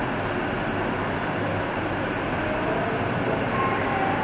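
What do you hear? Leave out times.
Steady, even background noise with no distinct events, the level constant throughout.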